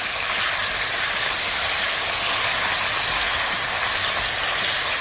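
Strips of chicken breast sizzling steadily in oil in a hot pan as they are turned with a wooden spatula, searing and browning.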